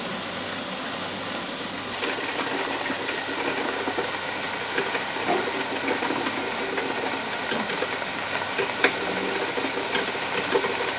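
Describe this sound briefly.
Gaggia New Espresso Color espresso machine running in steam mode, giving a steady buzzing hum over a hiss, with a few sharp clicks. Steam and water are leaking out through the group head's shower screen instead of going only to the steam wand, which is the fault.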